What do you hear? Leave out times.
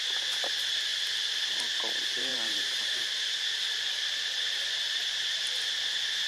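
Steady chorus of insects chirring, an unbroken high drone that holds at the same level throughout.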